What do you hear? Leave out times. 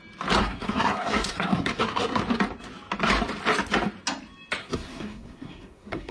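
Cardboard packaging being handled: a motherboard box slid out of its sleeve and opened, with rustling, scraping and a few dull knocks.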